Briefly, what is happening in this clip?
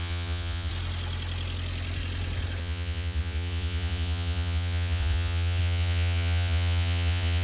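Fordson E83W's four-cylinder side-valve engine idling steadily, with its noisy tappet adjusted.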